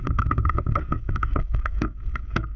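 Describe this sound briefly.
Snowboard scraping and carving over packed snow at speed, with wind rumbling on the microphone and scattered clicks of the board chattering.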